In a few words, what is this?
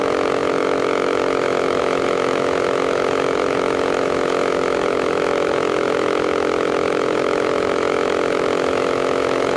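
kart engine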